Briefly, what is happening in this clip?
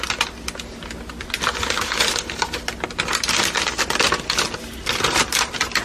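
Kraft paper bag crinkling and rustling as it is handled.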